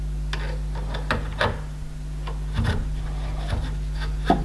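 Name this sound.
handling noise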